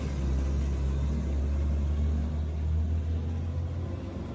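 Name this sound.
truck engine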